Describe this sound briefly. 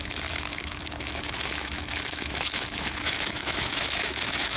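Thin clear plastic bag crinkling and rustling as hands work it open and pull out a clear plastic part, with irregular sharp crackles.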